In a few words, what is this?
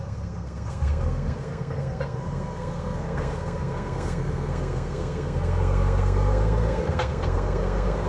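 backhoe loader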